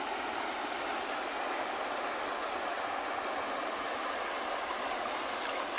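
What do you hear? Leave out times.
Insects in the riverbank vegetation making a continuous high-pitched trill, one steady unbroken tone, over a faint even hiss.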